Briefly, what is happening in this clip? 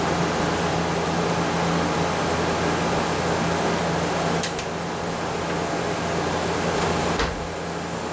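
Amana Cool Zone 18C3MD 18,000 BTU wall air conditioner running steadily, its fan blowing over a constant low hum. A few sharp clicks and knocks are scattered through it.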